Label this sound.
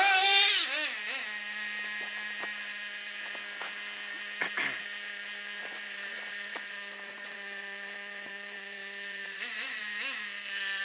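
nitro RC car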